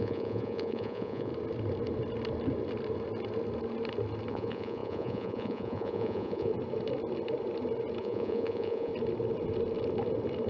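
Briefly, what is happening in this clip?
Underwater ambience through an action camera's waterproof housing.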